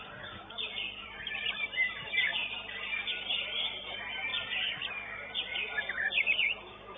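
Caged contest songbirds singing at once: a dense run of quick chirps and short whistles.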